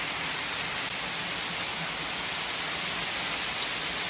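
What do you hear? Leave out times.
Steady rain falling, an even hiss that does not change, with a few faint scattered drop ticks.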